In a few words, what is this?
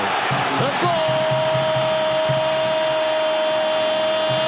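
commentator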